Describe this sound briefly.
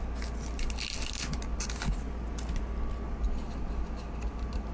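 Topps Star Wars trading cards being slid off a hand-held stack one at a time: soft card-on-card swipes and light ticks.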